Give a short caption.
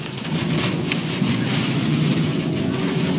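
Hail and debris striking a moving car, heard from inside the cabin.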